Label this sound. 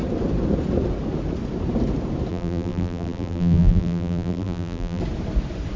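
rumble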